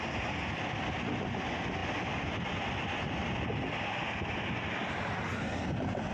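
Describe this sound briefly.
Steady road and wind noise of a car driving at highway speed, heard from inside the car.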